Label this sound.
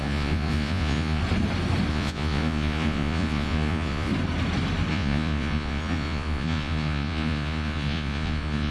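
locomotive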